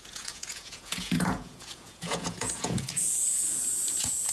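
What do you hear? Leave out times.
Small metal parts and solder wire handled with gloved fingers on a soldering block, with scattered clicks and rubs.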